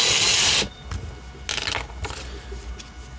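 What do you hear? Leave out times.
Cordless drill boring a hole through a plastic cover plate.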